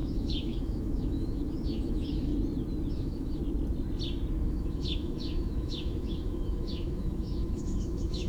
05:00 Berlin, Tempelhofer Feld
Deutschland, 2 June 2020, 05:00